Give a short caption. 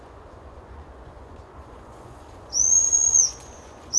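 Gundog whistle blown to direct a working retriever.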